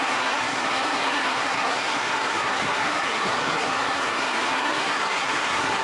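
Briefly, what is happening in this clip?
Fire engine's turntable ladder truck running steadily, its engine driving the ladder's hydraulics, with a constant mechanical hum.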